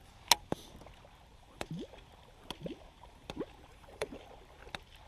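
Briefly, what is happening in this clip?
A baitcasting reel being cranked on a crankbait retrieve.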